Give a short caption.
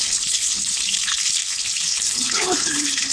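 Chopped green vegetables sizzling in hot oil in a wok: a steady high hiss with a few small pops.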